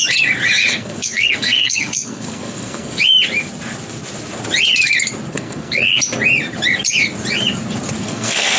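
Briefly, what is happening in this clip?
A flock of lovebirds chattering: many quick, high chirps and squeaks overlapping almost without pause.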